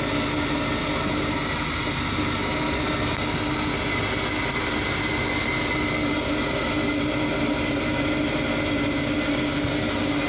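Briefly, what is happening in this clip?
Kitchen tap running a thin stream into a stainless steel sink: steady splashing hiss.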